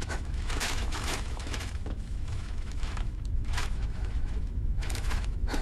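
Paper being handled: sheets and notebook pages shuffled and flipped, in a series of short crinkly rustles.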